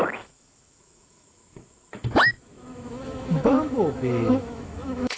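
Bee buzzing for about two seconds, starting about two and a half seconds in. Before it come a short squelch from a squeezed mesh squishy ball and a quick whistle rising sharply in pitch.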